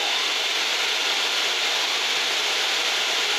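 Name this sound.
locomotive blower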